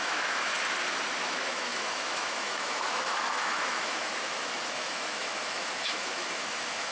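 Steady background hiss, with one sharp click about three-quarters of the way through.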